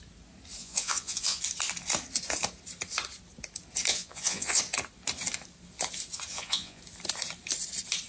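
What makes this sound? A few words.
candy wrapper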